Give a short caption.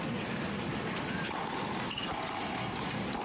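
Tennis ball struck by rackets and bouncing on a hard court during a rally.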